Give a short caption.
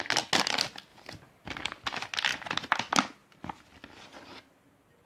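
A Bridgford shelf-stable whole wheat bread ration pouch being torn open and crinkled.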